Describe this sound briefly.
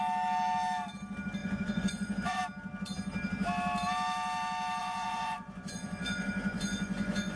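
A 1943 Plymouth switcher locomotive's engine runs steadily and grows louder as it rolls up to a road crossing.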